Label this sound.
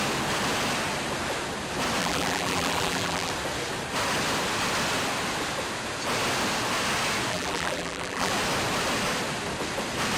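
freight train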